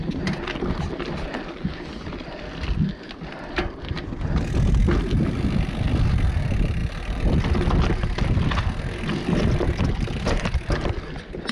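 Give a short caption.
Mountain bike riding fast down a rocky dirt trail: tyres on loose dirt and stones, with many sharp knocks and clatter from the bike over rocks and roots.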